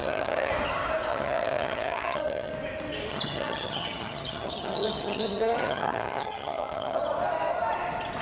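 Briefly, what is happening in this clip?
Live basketball game sound in a large gymnasium: several voices shouting and calling continuously from players and the bench, with the ball bouncing on the hardwood floor now and then.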